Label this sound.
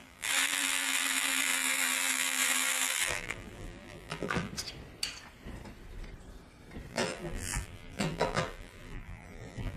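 electric screwdriver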